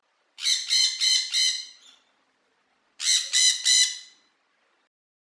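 High-pitched squawking animal calls in two quick bursts: four calls, then a short pause, then three more.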